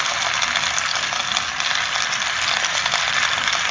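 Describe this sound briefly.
Fish in thick coconut milk heating in a clay pot on a gas stove, sizzling and bubbling steadily as it is brought to the boil so the milk can thicken.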